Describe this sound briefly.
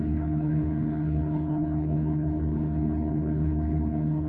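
A boat's outboard motor running steadily at one unchanging speed.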